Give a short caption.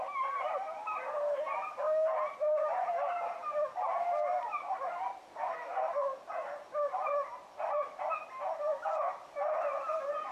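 A pack of rabbit hounds in full cry, several dogs baying and barking over one another as they run a rabbit's trail.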